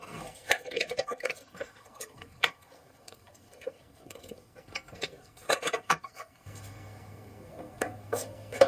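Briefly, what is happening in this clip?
Metal clinks, taps and scrapes from hands and a screwdriver working the painted steel cowling and starter cup of an old Suffolk Punch lawnmower engine.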